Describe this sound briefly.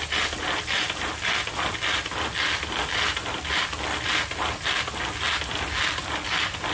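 Pull-cord manual vegetable chopper chopping tomato.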